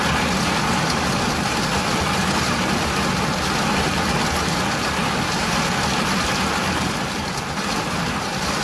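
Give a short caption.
Steady rain falling on a car's windshield and roof, heard from inside the car, with a low steady rumble underneath.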